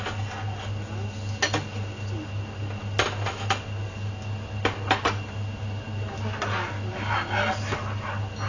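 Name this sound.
dishes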